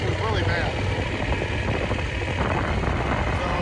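Steady wind rush and low rumble from riding a Yamaha Super Ténéré motorcycle at road speed, picked up by a phone mounted behind the windshield.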